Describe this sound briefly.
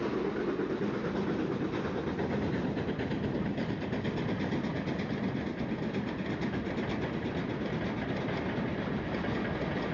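Steam-hauled passenger train running past close by.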